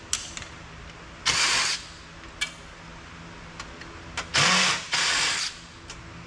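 Cordless drill-driver whirring in short bursts of about half a second, four in all, backing screws out of a copier's sheet-metal panel, with a couple of sharp clicks in between.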